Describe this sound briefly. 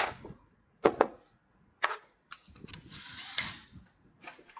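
Clicks and knocks of a replacement window handle and its parts being handled and fitted to an aluminium window, with a few short runs of a cordless drill-driver driving the screws.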